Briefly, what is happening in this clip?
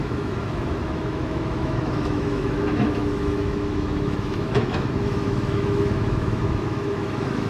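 Komatsu PC200 hydraulic excavator working: its diesel engine runs under a steady hum, with occasional knocks from the bucket and debris.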